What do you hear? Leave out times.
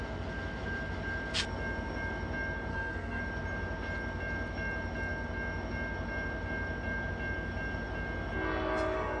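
NCDOT F59PHI diesel-electric locomotive passing close by at the head of a passenger train, its engine and the rolling train making a steady heavy rumble.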